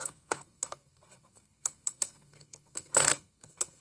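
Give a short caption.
Scattered sharp metallic clicks and clinks of two self-adjusting universal wrenches being handled: their hinged steel jaws working and the tools knocking on a hard surface, coming singly and in short clusters with quiet gaps between.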